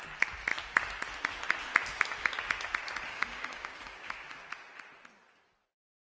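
Audience applauding, a dense patter of many hands clapping at the end of a talk, fading away near the end.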